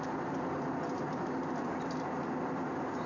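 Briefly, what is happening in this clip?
Steady cabin roar inside an Airbus A320-232 in flight, the mix of its IAE V2500 turbofan engines and airflow over the fuselage, with a faint hum under it and a few faint ticks.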